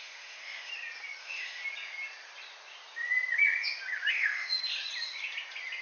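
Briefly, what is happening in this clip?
Birds chirping and calling, in several bursts of quick overlapping chirps with quieter gaps between.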